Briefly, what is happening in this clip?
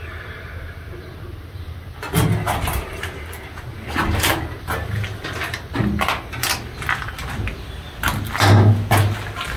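Irregular footsteps and clunks on the steel floor plates of an engine room.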